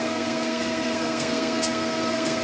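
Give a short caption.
CNC lathe standing idle with its spindle stopped after the program has ended, its drives and auxiliaries giving a steady hum made of several constant tones.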